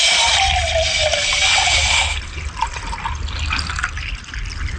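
Water poured from a stainless steel bottle into a metal pot on a small wood stove: a loud splashing pour for about two seconds, then a quieter trickle as the stream thins.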